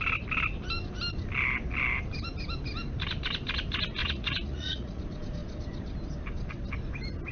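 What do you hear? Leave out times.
Frogs calling faintly.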